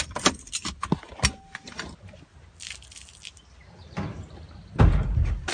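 Handling noise inside a parked car: a run of light clicks and rattles, then a loud low thump about four and a half seconds in.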